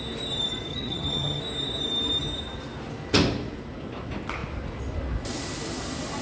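Passenger train wheels squealing on the rails in a steady high whine over the train's running rumble; the squeal stops about two and a half seconds in. Just after it, a single loud clank, then a fainter knock about a second later.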